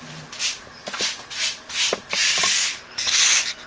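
Rubber grout float scraping wet grout across floor tiles in repeated strokes. Each pass is a short scraping swish, about two a second, with one longer pass a little past halfway and a few small clicks near the end.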